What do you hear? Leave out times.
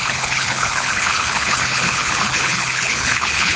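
Oil sizzling steadily around whole red snappers frying in a wide pan, with metal tongs and a spatula knocking and scraping against the fish and pan as they are moved.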